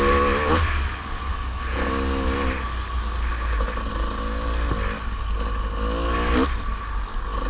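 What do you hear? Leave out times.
Dirt bike engine revving up and down as the bike is ridden along rough singletrack, with heavy rumble of wind and buffeting on the helmet-mounted microphone.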